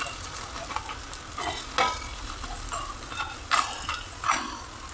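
Sesame pitha shallow-frying in oil in an aluminium kadai: a faint sizzle with a few sharp clicks, the loudest a little before the end, as a metal slotted spoon turns the cakes.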